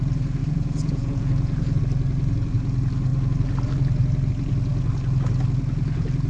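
Boat engine running steadily at low trolling speed, an even low drone.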